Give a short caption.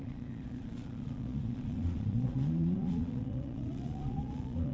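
Aboard a JR West 207 series electric train: a few knocks and a loud clunk over a steady hum.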